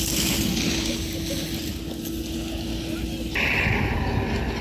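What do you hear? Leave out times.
Skis sliding and scraping over snow, with wind on the microphone.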